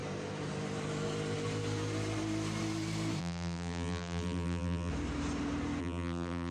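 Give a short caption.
An engine running steadily with a loud rumble and a humming drone.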